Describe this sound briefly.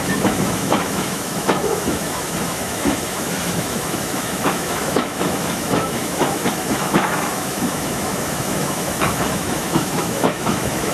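Steam-hauled passenger train behind GWR 2-6-2 Prairie tank 5542, heard from an open carriage window while running: a continuous rumble and hiss with irregular sharp clicks of the wheels over the rail joints.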